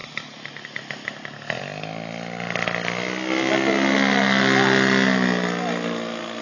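The engine of a large-scale radio-controlled Piper J3 Cub model buzzing as the plane makes a low pass. It grows louder to a peak about halfway through, then fades as it flies away, its pitch dropping. A series of light ticks comes before the engine swells in.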